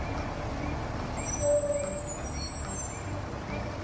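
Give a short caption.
Heavy truck crane's diesel engine running steadily in an open yard, a low rumble under outdoor traffic hiss.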